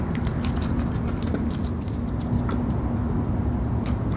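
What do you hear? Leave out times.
Opossums eating yogurt: a steady stream of small wet smacking, licking and chewing clicks.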